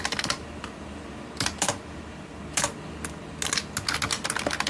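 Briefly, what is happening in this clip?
Typing on membrane keyboards.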